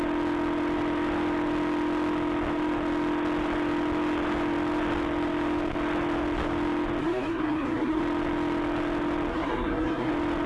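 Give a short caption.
Benzer Yankee 50cc moped's single-cylinder four-stroke 139FMB engine running at a steady pitch while cruising, heard from the bike itself.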